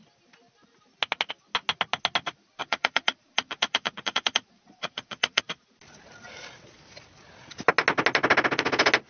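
Bricks being set and pressed into wet clay mortar by gloved hands: short bursts of quick clicking taps, then about a second of denser, louder scraping and rattling near the end.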